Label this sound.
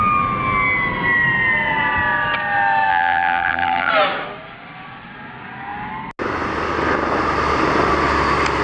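fire truck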